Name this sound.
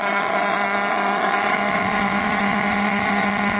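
nitro engine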